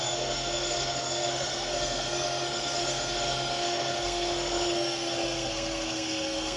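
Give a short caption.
Electric food processor running at high speed, chopping meat and onions into a meatball mixture.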